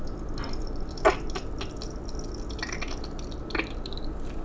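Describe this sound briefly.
Plastic zip-top bag crinkling while thick liquid hand wash is squeezed out through its cut corner into a plastic bottle, with wet squishing and scattered clicks of plastic.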